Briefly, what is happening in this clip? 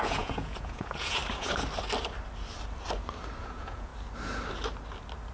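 Pages of a spiral-bound paper manual being turned and handled.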